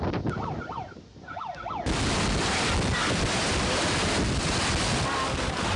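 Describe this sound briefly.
Storm wind gusting against the microphone, uneven in strength.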